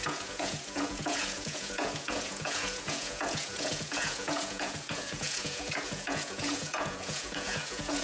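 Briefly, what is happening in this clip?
Chopped coconut pieces frying and sizzling in hot coconut oil in a nonstick pan, being browned.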